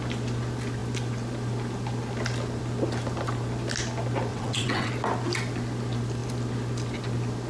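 A man chewing a mouthful of chicken sandwich, then sipping through a straw from a paper cup, with a few short light clicks and ticks as the cup is handled, most of them in the middle. A steady low hum lies underneath.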